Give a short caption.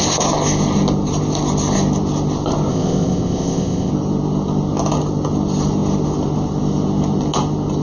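Pointed hobby knife working through a thin laser-cut Artwox wooden deck sheet on a cutting mat.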